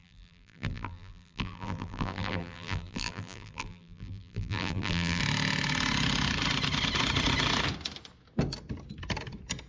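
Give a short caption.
Tool and handling noise as a tractor seat's armrest is taken off: scattered clicks and knocks, with several longer bursts of cloth rustling as a jacket brushes against the microphone.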